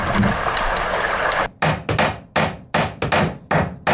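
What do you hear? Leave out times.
Socket wrench turning the nut on a homemade threaded-rod puller, metal working against metal as it draws a worn cutlass bearing out of a sailboat's stern tube.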